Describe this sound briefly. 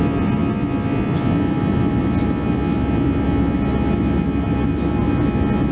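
Cabin noise of an Airbus A320-214 climbing out after takeoff, its CFM56 jet engines under climb power. It is a steady, loud rush with several steady whining tones over it.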